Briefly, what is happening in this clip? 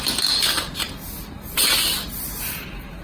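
Small plastic nail-glitter jars being set down and moved about on a tabletop: a scattered series of light clicks and taps.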